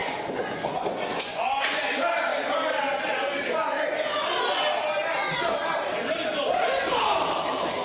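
Crowd voices in a hall shouting and calling out at a live wrestling match, with a couple of sharp smacks of strikes about one and a half seconds in.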